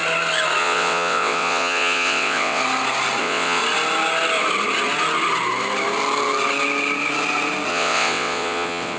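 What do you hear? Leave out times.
Fiat 125 with a 2.0-litre DOHC eight-valve engine drifting: the engine revs rise and fall again and again over the continuous squeal of sliding tyres.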